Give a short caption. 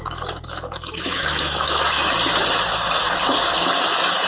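Masala-coated anchovies sizzling and bubbling as they deep-fry in hot oil in a pan.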